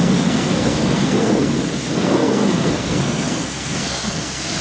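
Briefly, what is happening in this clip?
Kranzle K7 pressure washer's fan jet of water spraying against a car's alloy wheel and wheel arch.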